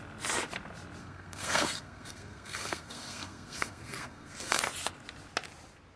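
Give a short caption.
Quick, uneven scraping and snipping strokes of hands working hard at something, some sharp and louder than others.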